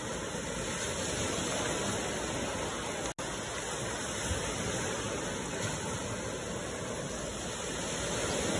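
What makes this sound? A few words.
ocean waves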